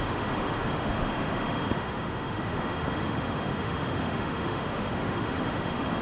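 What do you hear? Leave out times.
Steady, even hiss of heavy rain.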